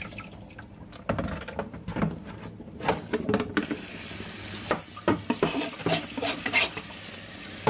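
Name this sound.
water tap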